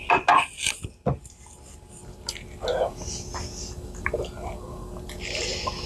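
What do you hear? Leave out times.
Two men knocking back a shot of bourbon from small tasting glasses: breathy exhales, lip-smacking and low murmurs after swallowing.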